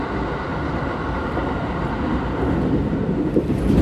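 Electric commuter train running at speed, heard from inside the carriage: a steady rumble of wheels on rail with a faint steady whine, the rumble swelling louder near the end.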